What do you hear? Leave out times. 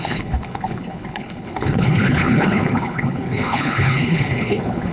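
Scuba diver breathing through a regulator underwater.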